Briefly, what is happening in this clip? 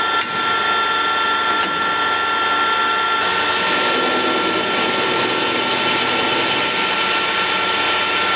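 Colchester Student 2500 metal lathe running under power with a steady whine while a carbide tool turns a bar down in diameter.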